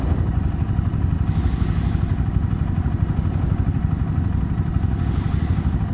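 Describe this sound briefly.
Honda Monkey's small single-cylinder four-stroke engine running steadily under way.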